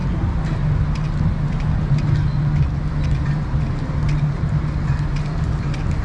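Rain falling, with scattered drops ticking sharply at irregular intervals over a steady low rumble and hum.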